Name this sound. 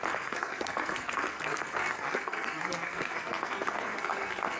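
applause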